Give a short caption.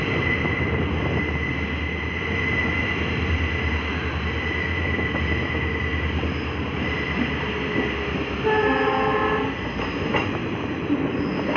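Passenger train running through a tunnel, heard from an open coach doorway: a loud, steady rumble of wheels on rail.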